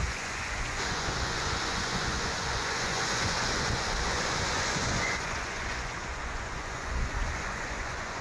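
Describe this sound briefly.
Sea surf breaking and washing over rocks and the shore, with wind buffeting the microphone in a low rumble.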